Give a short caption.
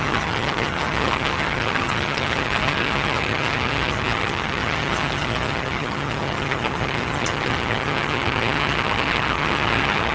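Steady light rain falling, a soft even hiss with faint scattered ticks of drops.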